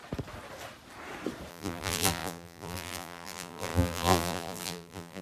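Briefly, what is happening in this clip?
Foil animal balloons crinkling and rustling as a baby bats and pushes them by hand, in irregular bursts.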